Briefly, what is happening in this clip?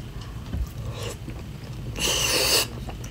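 Close-miked chewing of a Sun Chip loaded with guacamole, salsa and queso: soft crunching and wet mouth clicks.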